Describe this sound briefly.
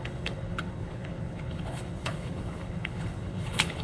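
Light plastic clicks and rattles of trailer wiring harness connectors being handled and fitted together.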